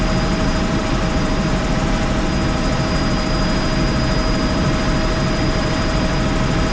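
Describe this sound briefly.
Helicopter in steady flight, heard from inside the cabin: a constant loud din of rotor and engine with a steady high whine over it.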